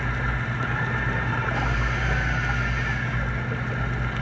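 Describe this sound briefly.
Underwater sound: the steady hum of a boat engine carrying through the water, over a constant crackling hiss.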